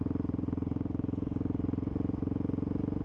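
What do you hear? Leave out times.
Off-road vehicle engine running steadily at cruising revs on a dirt trail, its pitch holding mostly even with a few brief dips, over rattle from the rough ground.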